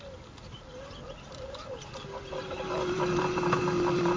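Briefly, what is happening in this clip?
Waxed thread squeaking as it is drawn through stitching holes in thick leather during hand saddle-stitching, with light clicks of the needles.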